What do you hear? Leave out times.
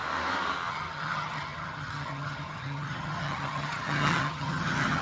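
KTM enduro motorcycle engine revving hard as the bike climbs a trail toward the listener, growing louder with the pitch rising and falling between throttle blips.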